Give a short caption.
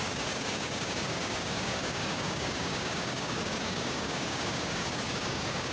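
Whitewater of a fast mountain river rushing over boulders through rapids: a steady, unbroken rush of water.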